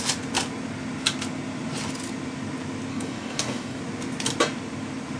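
A metal fork clicking and scraping against a nonstick air fryer basket and its paper liner as burger patties are turned over by hand: a handful of light, scattered clicks over a faint steady hum.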